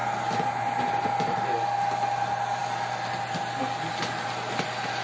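OO gauge model locomotive running along the track of a DCC layout: a steady high motor whine over a low hum, with faint irregular clicks from the wheels on the rails.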